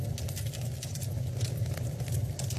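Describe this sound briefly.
Wood fire crackling in a fireplace: many irregular sharp snaps and pops over a low, steady rumble of the flames.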